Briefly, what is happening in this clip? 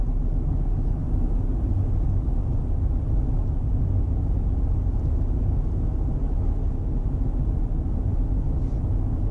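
Steady low rumble of a Chevy Silverado pickup's engine and tyres at highway speed, heard inside the cab.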